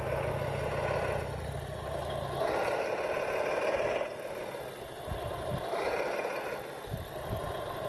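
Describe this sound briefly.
RC Volvo L250G scale wheel loader working its bucket, with a steady motor and engine hum that wavers in pitch as it loads.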